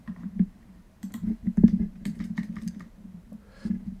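Scattered clicks and taps from a computer mouse and keyboard being worked, over a low steady hum.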